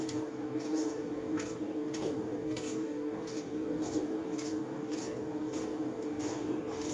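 Small kitchen knife cutting a tomato held in the hand into small pieces: a series of short, soft slicing clicks about once or twice a second, over a steady low hum.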